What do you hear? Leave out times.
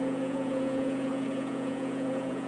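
Electric blender running at a steady pitch, whipping milk, ice and coffee into cold coffee.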